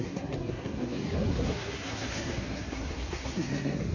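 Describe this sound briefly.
Double-stack intermodal freight cars rolling past: a steady rumble of steel wheels on rail.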